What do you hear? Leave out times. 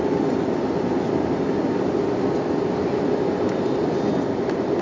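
Jet airliner cabin noise in flight: a steady drone of engines and rushing air heard inside the cabin.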